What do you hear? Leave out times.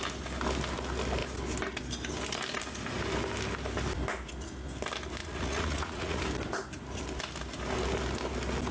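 Blocks of dyed gym chalk crushed and crumbled by hand: continuous crunching with many small, dense crackles as the chalk breaks into powder.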